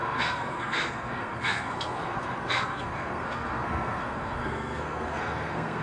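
Crow cawing four times in the first three seconds, short harsh calls over steady background noise.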